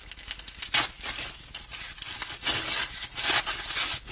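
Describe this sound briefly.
Adhesive tape being pulled and torn off a tightly wrapped parcel, with crinkling of the wrapping, in irregular scratchy bursts.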